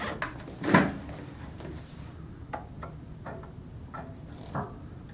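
Light clicks and taps of a screwdriver tip against the hipot tester's back panel as it is fumbled into the slot of the voltage-adjust potentiometer, with one louder knock about half a second in and a string of small ticks after it.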